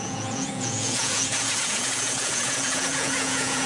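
Electric motor of a Basher BSR 4WD rally RC car on paddle tyres, whining steadily at high revs as the car hydroplanes across water. A high thin whine wavers early on, and from about a second in a steady hiss of water spray sits under it.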